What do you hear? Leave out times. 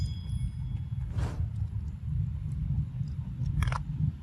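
A macaque biting and chewing corn kernels off the cob close to the microphone: scattered wet crunches and clicks over a steady low rumble.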